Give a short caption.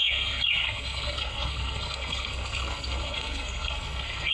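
A songbird singing in short, repeated phrases of quick high chirps and fast trills.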